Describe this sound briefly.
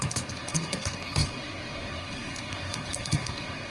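Keys typed on a white MacBook's built-in keyboard.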